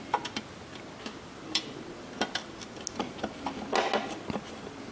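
Scattered light clicks and taps of a bent painted wire rod being worked into the plastic hinge of a car's fuel filler door, with two sharper clicks in the last second and a half.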